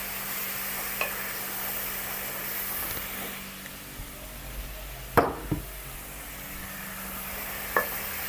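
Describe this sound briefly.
Chilli sambal sizzling in a wok over a gas flame, with a few scattered clicks and knocks.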